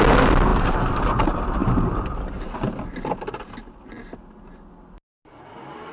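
Car crash: the loud crunching, scraping noise of a collision with scattered knocks and rattles, dying away over about four seconds. After a brief cut it gives way to a quiet, steady in-car hum.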